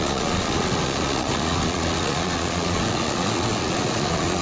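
Waterfall pouring into a rock-walled gorge pool: a steady, even rushing of falling water.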